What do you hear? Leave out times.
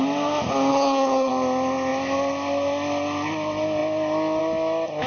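Hillclimb race cars' engines at hard throttle as they climb the course. The engine pitch rises and drops back several times as the cars change gear.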